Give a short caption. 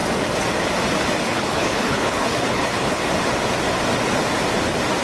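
Steady rushing of the thin sheet of water pumped up a FlowRider wave-simulator ramp.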